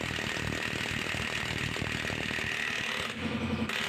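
Impact wrench hammering rapidly on the clutch centre nut of a motorcycle engine, stopping a little before the end and followed by a couple of sharp clacks.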